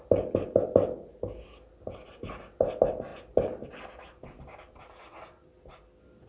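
Marker pen writing on a whiteboard: a run of short, irregular strokes that stops about three and a half seconds in.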